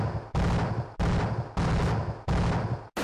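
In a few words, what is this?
gunshot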